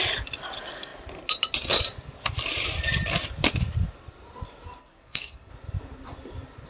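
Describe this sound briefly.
Loose coins jingling and clinking as a child's hands sweep and scoop through a pile of them.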